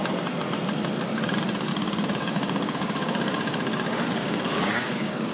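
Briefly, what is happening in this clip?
A string of motorcycles riding past close by, one after another, engines running under load.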